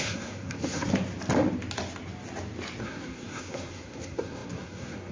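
A cardboard box being shifted and handled, with a brief scraping rustle at the start and a sharper knock about a second in, followed by faint small clicks as scissors work at the packing tape on the box.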